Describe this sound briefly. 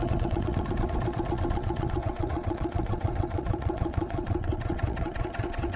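8 hp single-cylinder diesel engine driving an irrigation water pump, just started.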